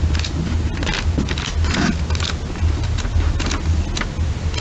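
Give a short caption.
Glossy pages of a paper catalogue being turned by hand: faint rustles and soft flicks.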